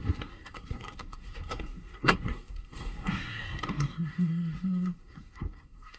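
Irregular light clicks and taps of a metal tool working at a truck's steering-wheel hub as the wheel is being unfastened for removal.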